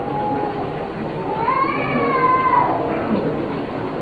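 A faint, drawn-out call that rises and then falls in pitch, lasting about a second, with a shorter, fainter tone just before it.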